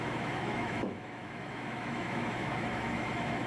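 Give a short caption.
Connecting-rod honing machine running with a steady hum.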